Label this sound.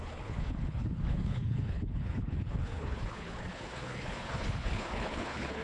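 siren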